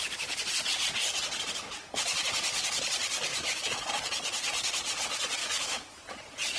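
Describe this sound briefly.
Hand sanding a pine box with a sheet of 150-grit sandpaper: quick back-and-forth strokes of paper on wood, broken by a few brief pauses.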